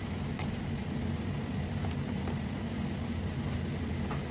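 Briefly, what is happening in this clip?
Steady low hum of a running kitchen appliance or fan, with scattered small clicks and soft knocks as marinated chicken pieces are turned by hand in a plastic tub.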